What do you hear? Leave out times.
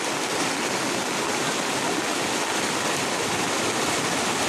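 Steady rushing of a muddy river in flood, mixed with the hiss of falling rain.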